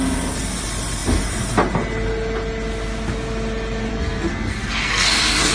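Automatic sand molding machine running in a foundry: a steady mechanical hum with a held tone and a few clicks, then a louder hiss from about four and a half seconds in.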